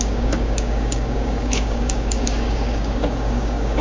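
Light, irregular clicks and ticks from hands working a hot glue gun and the pleather-wrapped bow handle, over a steady low hum.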